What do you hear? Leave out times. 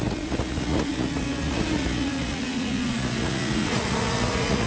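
Westfield Megablade's Honda CBR1000RR Fireblade inline-four motorcycle engine at high revs on track, the note rising and falling with throttle and gear changes.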